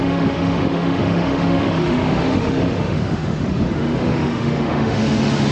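Jet boat engine running at speed over a rush of water and wind, its pitch shifting a couple of times as the boat changes speed.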